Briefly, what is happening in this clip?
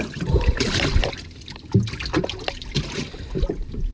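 Water splashing and sloshing in a boat's livewell as a walleye is put into it, with a few knocks from handling.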